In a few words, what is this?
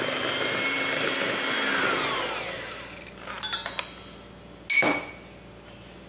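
hand mixer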